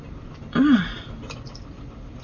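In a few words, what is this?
hum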